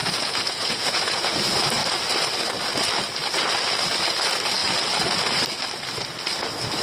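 Gusty storm wind buffeting a nylon dome tent: the fabric flapping and crackling in many short snaps over a steady rush of wind.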